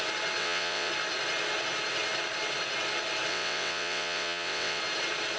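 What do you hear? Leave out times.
Metal lathe running while a radius form tool cuts the rounded end of a metal clamp screw.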